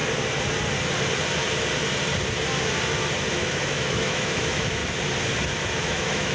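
Ferry's engines droning steadily from the stern deck, a constant hum over a low rumble, with the rushing wash of the churning wake.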